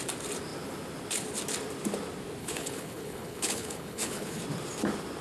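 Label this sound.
kitten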